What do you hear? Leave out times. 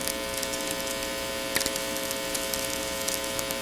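VLF natural-radio receiver audio: sferics, irregular crackling clicks from distant lightning, over a steady power-line hum with many overtones.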